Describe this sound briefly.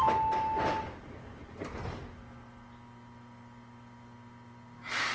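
A two-note door-closing chime alternating high and low on an Izukyu 8000 series train, with the sliding doors shutting in a few knocks.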